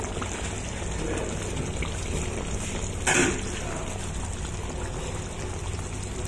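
Thick sambal sauce simmering and bubbling around fried fish in a wok, a steady wet bubbling, with one sharp click or knock about three seconds in.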